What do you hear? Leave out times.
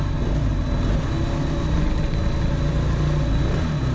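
Small quadcopter's motors and propellers, heard from the camera on board, whining in several tones that glide up and down as the throttle changes.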